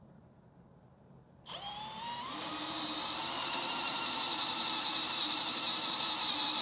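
Bosch GSB 18V-50 brushless cordless drill set to its low-speed, high-torque gear, driving a large wood auger bit into a wooden post. It starts about one and a half seconds in, its whine rises as it gets up to speed and then holds steady as the bit bores through the wood without stalling.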